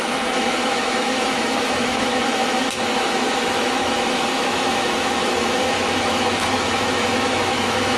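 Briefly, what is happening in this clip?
Electric fan switched on.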